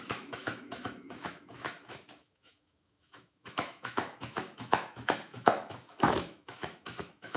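A deck of oracle cards being shuffled by hand, a fast run of light card flicks and slaps that stops for about a second roughly two seconds in, then starts again.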